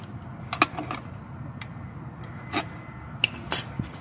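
About five light, irregularly spaced clicks and taps as a gate safety photo eye (EMX IRB-RET) and its mounting bracket are handled and nudged into alignment.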